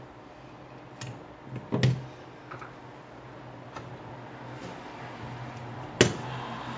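Scattered light clicks and taps of small metal hand tools, tweezers and scissors, being handled and set down on a silicone repair mat, with a sharp click about six seconds in followed by soft rustling. A low steady hum runs underneath.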